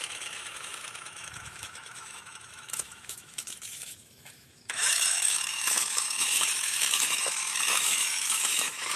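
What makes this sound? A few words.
brush cutter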